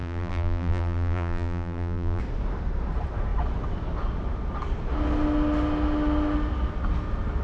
spoken words, construction works, river Spree in dark blue brown with few unhealthy pale gray foam islands floating slowly, along with fallen dry leaves of early autumn ...
Sonopoetic paths Berlin
3 September 2015, 14:54